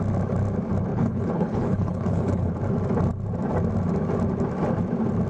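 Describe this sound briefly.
Engine of a 1996 Suzuki Carry mini truck running under load as it drives through snow pushing a front plow, with tyre and snow noise close to the wheel.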